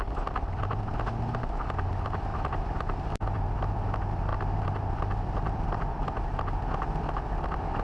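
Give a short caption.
Triumph TR5's straight-six engine running as the car drives along a wet road, with tyre hiss and wind noise on the microphone.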